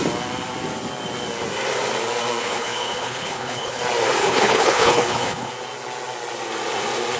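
Multirotor drone's electric motors and propellers buzzing in flight, the pitch drifting up and down as the motors change speed to move and hold it in the air. It gets louder for about a second and a half around halfway through.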